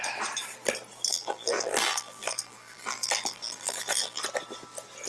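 Packaging being handled and opened by hand: a run of small clicks and crinkles, with one sharp snap about two seconds in.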